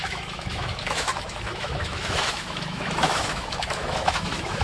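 Wind buffeting the microphone in a sea breeze, a steady low rumble, with a few scattered short clicks about once a second.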